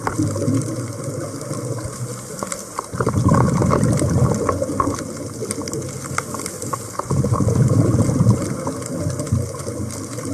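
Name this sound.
scuba bubbles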